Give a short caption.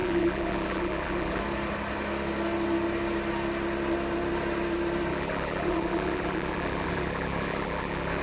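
Small petrol engine of a concrete vibrator running steadily, driving the flexible-shaft poker that compacts freshly poured concrete, with a strong steady hum.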